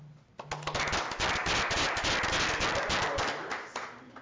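Applause from a small audience: many hands clapping, starting about half a second in, at its fullest for a couple of seconds, then thinning out near the end.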